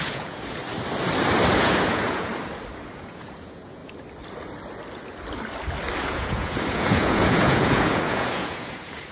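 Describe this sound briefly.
Ocean surf breaking and washing up the beach.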